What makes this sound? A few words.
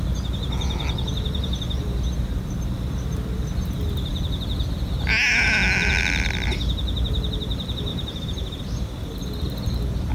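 cat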